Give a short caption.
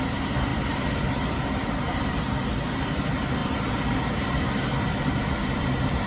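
A boom truck's engine running steadily at a constant speed, driving its crane.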